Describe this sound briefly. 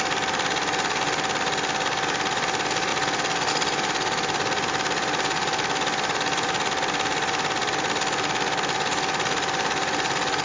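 Film projector running: a steady mechanical whir with a constant high tone and no change in level.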